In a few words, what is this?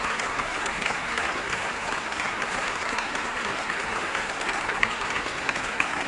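audience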